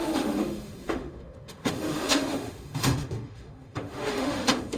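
Steel filing-cabinet drawers pulled open and pushed shut, the metal drawers sliding and clacking in a string of sharp knocks.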